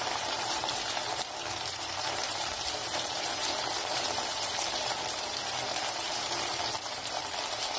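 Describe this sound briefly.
Fenugreek leaves, green chillies and tomatoes sizzling as they fry in a hot pan.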